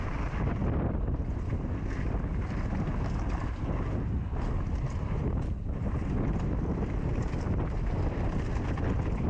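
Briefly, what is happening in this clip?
Wind buffeting the microphone of a camera riding along on a mountain bike moving fast down a dirt trail, a steady loud rush with scattered clicks.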